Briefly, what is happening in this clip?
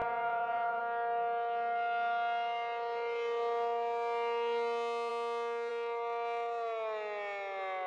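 ACA Penetrator-50 (P50) rotating electromechanical civil defense siren sounding for its monthly test. It holds a steady single tone.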